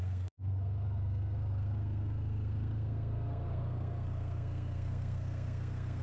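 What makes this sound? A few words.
vehicle engine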